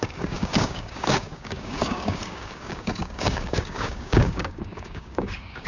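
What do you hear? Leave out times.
Cardboard beer carton being pulled apart and flattened by gloved hands: irregular cardboard tearing and crackling with sharp knocks, mixed with rustling of rubbish in a plastic wheelie bin.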